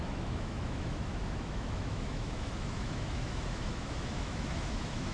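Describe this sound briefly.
Large waterfall rushing over boulders: a loud, steady rush of white water.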